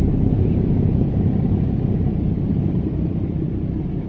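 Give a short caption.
Low rumble of a departing double-headed pair of class 751 'Bardotka' diesel locomotives, growing quieter as they draw away.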